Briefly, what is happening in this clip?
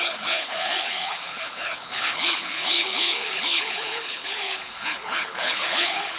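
Small nitro engines of 1/8-scale RC off-road buggies, a Kyosho MP9 Inferno and a Losi, whining around the track, their pitch rising and falling quickly as they accelerate and lift off.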